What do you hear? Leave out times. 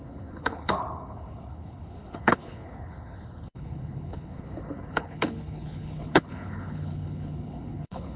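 Skateboard wheels rolling on concrete, with a dozen or so sharp clacks of the board popping, striking rails and ledges, and landing. The rolling rumble changes abruptly several times as one run gives way to another.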